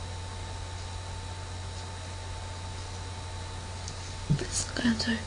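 Steady low electrical hum with a faint thin tone above it, with faint whispered or muttered words about four and a half seconds in.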